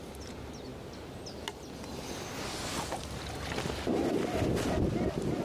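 Low steady outdoor background with a single sharp click, then loud irregular rustling and knocking close to the microphone from about three and a half seconds in, as if the camera or the person's clothing is being handled.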